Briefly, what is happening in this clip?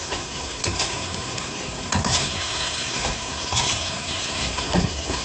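Shrimp sizzling in a sauce in a wok, a steady hiss throughout.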